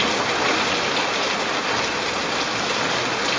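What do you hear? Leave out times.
Heavy rain falling steadily on pavement, lawn and palm leaves.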